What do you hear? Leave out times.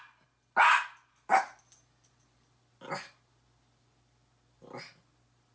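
Miniature pinscher barking at its own reflection in a mirror.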